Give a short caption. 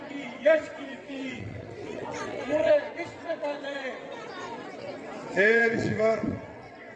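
Speech: a man talking, with the chatter of other voices around it.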